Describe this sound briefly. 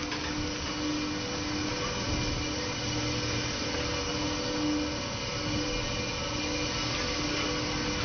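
Chairlift station machinery running: a steady mechanical hum with a pulsing tone over a rumble and a few clanks, as chairs pass through the bottom terminal.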